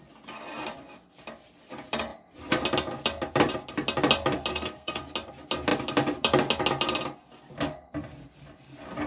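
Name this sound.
scrubbing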